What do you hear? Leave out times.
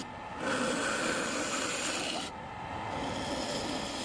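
A wood-turning gouge hollows the inside of a wooden bowl spinning on a homemade lathe. The steady scraping cut is broken by many brief gaps as the tool is lifted and set back.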